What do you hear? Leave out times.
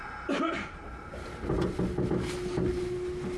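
Kintetsu 1201 series electric train, heard from on board, starting to pull away after its doors close.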